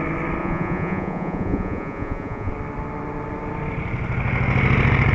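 Classic motorcycle engines on a rally ride. One fades as it rides off, then another grows louder from about three and a half seconds in, with a fast pulsing exhaust beat near the end.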